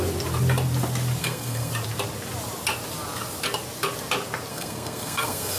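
Food sizzling in a hot wok while being stir-fried, with a metal spatula or ladle clicking and scraping against the pan about a dozen times.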